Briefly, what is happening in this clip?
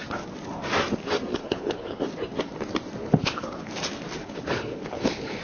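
Close-up eating sounds of a person biting and chewing a soft cream cake with fresh strawberries and blueberries: many small wet mouth clicks and smacks throughout.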